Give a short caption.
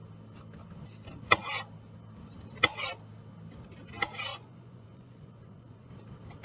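Kitchen knife slicing through a ripe tomato onto a plastic cutting board.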